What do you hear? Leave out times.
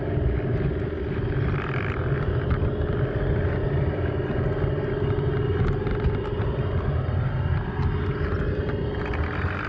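LGB garden-scale model locomotive running along its track, its electric motor and gearbox whining steadily over the rolling rumble of the wheels.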